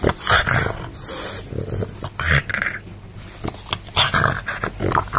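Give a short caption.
Pug making an irregular run of short snorts, grunts and pants.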